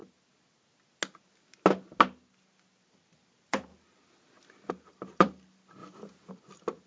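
A string of sharp clicks and knocks with pauses between: side cutters snipping through the old LED driver's wires, the cutters set down, and the plastic floodlight case being handled on the workbench.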